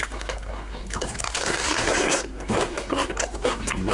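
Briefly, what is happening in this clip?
Close-miked chewing and biting of braised pork in a sticky dark sauce, with many short wet clicks and several sharper, louder bites scattered through.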